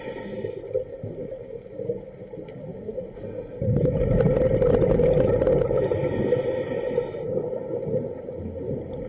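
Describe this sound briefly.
A scuba diver breathing through a regulator underwater.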